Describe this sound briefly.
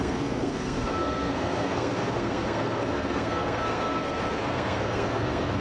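Heavy-lift helicopter flying with a generator slung beneath it: a steady rotor and turbine drone with a thin high whine.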